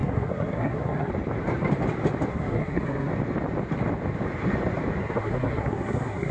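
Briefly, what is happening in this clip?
Two Indian passenger trains passing each other at speed on adjacent tracks, heard from the open doorway of one. A steady, loud rumble and clatter of steel wheels on rail runs throughout as an express of red LHB coaches, hauled by an electric locomotive, rushes by.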